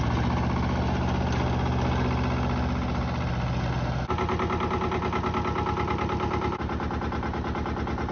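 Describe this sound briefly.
Mitsubishi MT372's diesel engine running steadily with a fast, even clatter.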